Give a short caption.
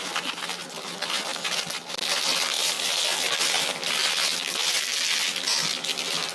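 Clear cellophane treat bag and wrapped candies crinkling as candy is dropped in and the bag is twisted shut.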